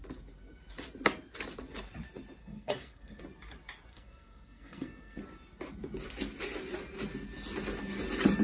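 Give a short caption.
Paper being handled.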